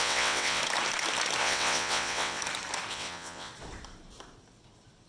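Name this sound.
applause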